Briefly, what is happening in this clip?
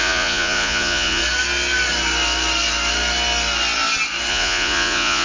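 Handheld circular saw cutting a straight line through a worktop.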